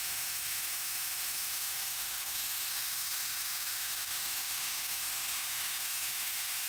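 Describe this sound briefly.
Raw ground beef sizzling steadily in a hot frying pan, just after being dropped in to brown.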